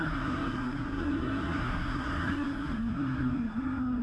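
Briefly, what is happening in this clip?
Turbocharged Suzuki Hayabusa inline-four motorcycle engine of a Westfield Megabusa at race speed, heard onboard.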